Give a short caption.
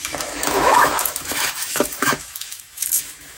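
Soft cloth rustling and handling noises as a watch's fabric wrapping is lifted from its box and unfolded, in short irregular rustles.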